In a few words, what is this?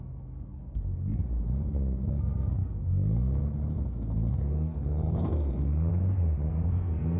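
pickup engine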